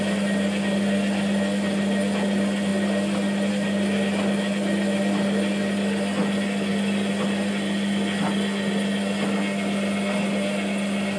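Hotpoint Aquarius WMF720 washing machine running its wash stage, the motor turning the drum with a steady hum that stops abruptly near the end, as the drum pauses between tumbles.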